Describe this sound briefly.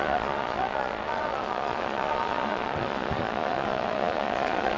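Soccer stadium crowd: a steady din of many voices, with drawn-out calls rising above it.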